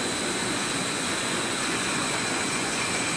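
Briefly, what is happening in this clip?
Wood-plastic composite fence panel extrusion line running: a steady machine drone with a constant high-pitched whine over it.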